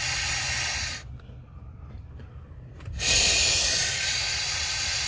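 Air being blown through the air-freshener hose of a Mercedes-Benz S550 to test it for a clog: two long hisses of rushing air, the first ending about a second in and the second starting about three seconds in. The air passes freely, so the line is not clogged.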